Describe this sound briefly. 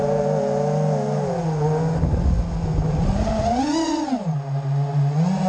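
Arris 250B racing quadcopter's brushless motors buzzing loudly, heard from its onboard camera.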